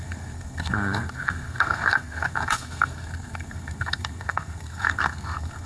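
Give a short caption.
A knife cutting and scraping through a thin plastic water bottle at the hard plastic by the neck, the plastic crackling and crinkling with many sharp clicks.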